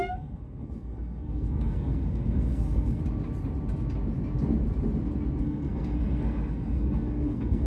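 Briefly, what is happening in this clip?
VLocity diesel railcar under way, heard from the driver's cab.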